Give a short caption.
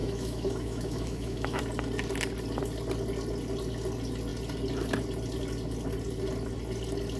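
Steady rushing background noise with a low hum, broken now and then by sharp clicks and light rustles of small plastic parts and packaging being handled, in a few clusters.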